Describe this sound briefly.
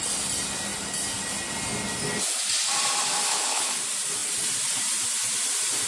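Hardware weighing and packing machine running.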